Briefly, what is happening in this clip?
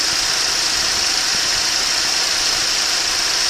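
Mercedes-Benz C250 CGI's 1.8-litre turbocharged four-cylinder petrol engine idling steadily, heard from above the open engine bay.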